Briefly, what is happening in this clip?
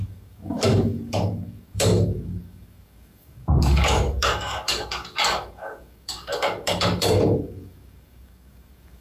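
Bursts of sharp metallic clicks, clinks and rattles with short quiet gaps between them: a swivel caster's steel mounting plate, bolt and hand tools handled against a steel saw frame as the caster is bolted on.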